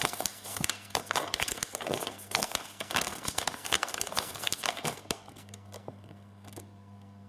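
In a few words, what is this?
paper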